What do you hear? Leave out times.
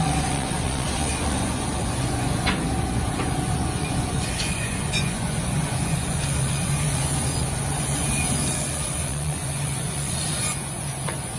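Bandsaw running steadily, a constant motor hum under the hiss of the blade, with a few faint clicks and knocks.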